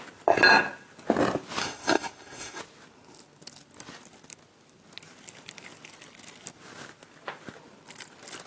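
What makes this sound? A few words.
dishes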